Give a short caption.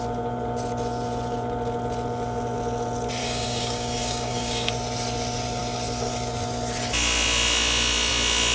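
A small electric power tool running steadily with a constant motor hum.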